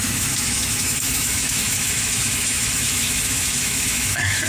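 Breaded fish fillets frying in oil in a pan: a steady sizzle over a low, even rumble, with a brief louder sound near the end.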